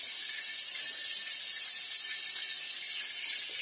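Chopped garlic and shallots frying in a little oil in a wok, giving a steady sizzle.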